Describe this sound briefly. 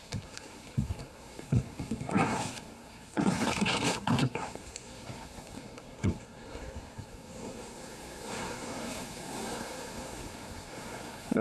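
Scattered knocks, clatters and scrapes as a wooden beehive is opened by hand: stones lifted off the lid and set down, and the lid lifted off the box.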